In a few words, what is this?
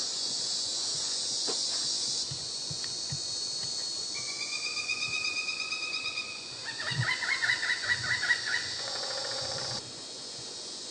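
animal calls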